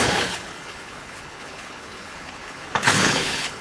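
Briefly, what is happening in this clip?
Cordless drill-driver run in about seven short bursts, its motor pitch rising and falling with each one, backing out and loosening the screws that hold the feet to the bottom of a refrigerator frame. A steady hiss underneath.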